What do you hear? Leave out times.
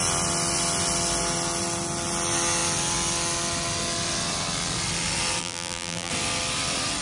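300 W pulsed fiber laser cleaning head firing on a painted metal plate, ablating the coating with a steady hiss. A faint hum of several steady tones runs under it.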